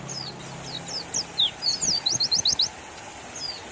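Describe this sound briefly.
White-eye (pleci) singing.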